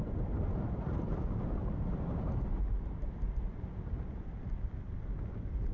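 Wind buffeting the microphone of a camera riding on a moving bicycle: a loud, steady, gusting low rumble.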